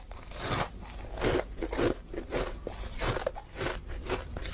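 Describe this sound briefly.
White, frosty ice being bitten and chewed: a continuous run of crisp crunches, one after another, with no pauses.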